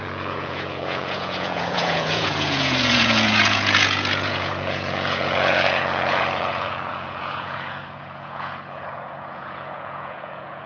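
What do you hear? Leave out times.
P-51 Mustang fighters' Packard Merlin V-12 engines approaching and flying past low, growing steadily louder.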